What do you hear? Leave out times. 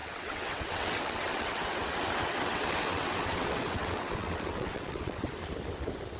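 Ocean surf breaking and washing up on the shore, with wind buffeting the microphone.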